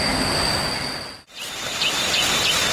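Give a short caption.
Steady outdoor ambience with a continuous high-pitched insect drone over a background hiss.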